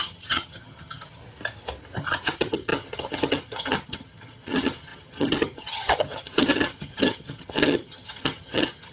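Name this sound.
ice chewing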